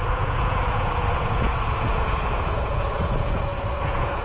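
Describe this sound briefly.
Electric scooter riding uphill: wind buffeting the microphone, with the steady whine of the scooter's motor drifting slightly in pitch as the speed changes.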